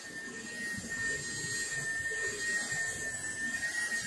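Dremel rotary tool on a flexible shaft running with a steady high whine, its spinning cotton-bud tip held against the prongs of a soldering iron's power plug to clean them.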